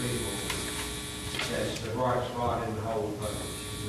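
A steady electrical buzz that cuts in sharply, stops about halfway through and comes back near the end, over faint, indistinct speech in the room.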